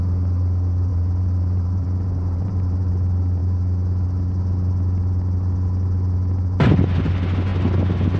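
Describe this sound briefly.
Safari experimental piston helicopter in flight, heard from inside the open cockpit: a steady, low engine and rotor drone.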